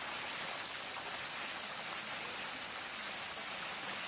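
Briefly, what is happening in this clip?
Dense, steady chorus of summer cicadas.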